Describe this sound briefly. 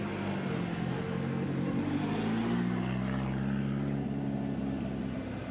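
Ford Sierra Cosworth rally car's turbocharged four-cylinder engine running at low speed close by.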